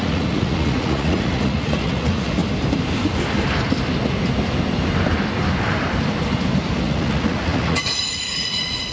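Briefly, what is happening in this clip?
A long freight train of loaded covered hopper cars and boxcars rolling past on a curve: a steady rumble of wheels and wagons with clatter and a little wheel squeal.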